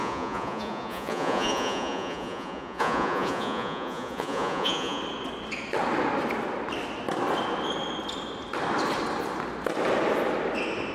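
Tennis rally on an indoor hard court: sharp racket-on-ball strikes about every one and a half seconds, alternating between the two ends, each echoing through the hall, with short high squeaks between the shots.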